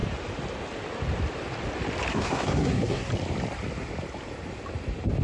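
Shallow surf washing over a bed of loose shells, with wind on the microphone. The wash swells a little before two and a half seconds in, and a few low knocks sound near the end.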